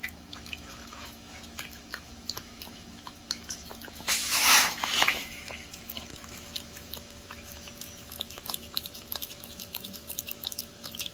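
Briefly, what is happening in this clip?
Domestic cat eating wet canned food from a stainless steel dish, with faint, quick wet smacking and chewing clicks throughout.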